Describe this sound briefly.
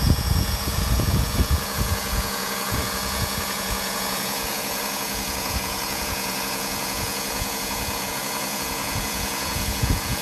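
Electric oil extractor pump running with a steady hum, sucking the old engine oil up through the dipstick tube into its canister.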